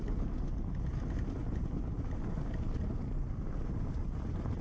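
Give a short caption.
Dirt bike engine running steadily while riding along a rocky gravel trail, with wind buffeting the microphone.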